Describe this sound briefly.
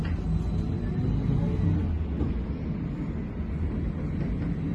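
Cabin ride noise of a Trolza-5275.06 Optima trolleybus on the move: a steady low rumble of the body and running gear.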